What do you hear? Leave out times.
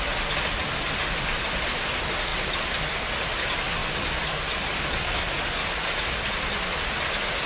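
Steady rain falling.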